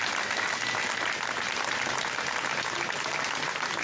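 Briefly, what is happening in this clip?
Crowd of demonstrators applauding steadily.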